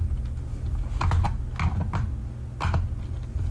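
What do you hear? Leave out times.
Scattered clicks and taps of a screwdriver working screws out of a plastic keyboard's back panel, with small metal screws clinking as they drop onto the desk, over a low rumble of handling on the desk.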